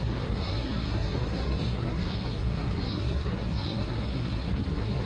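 Steady outdoor background rumble with a few short, high bird chirps spaced about a second apart.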